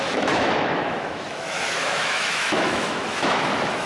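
Cordà gunpowder rockets burning at close range, a continuous fizzing hiss as they spray sparks along the street, with three sudden louder bangs: one about half a second in and two close together past the middle.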